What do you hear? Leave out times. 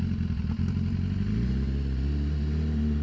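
BMW S1000RR inline-four engine running under way.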